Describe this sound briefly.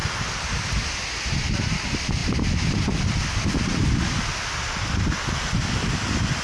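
Wind buffeting the microphone in uneven gusts, over a steady rushing hiss from a fast mountain stream.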